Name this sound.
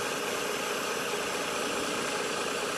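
RC truck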